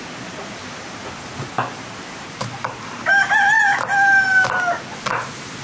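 A rooster crows once, starting about halfway through: a wavering call that settles into a long, slowly falling note, close to two seconds in all. Sharp knife chops on a wooden cutting board come every second or so around it.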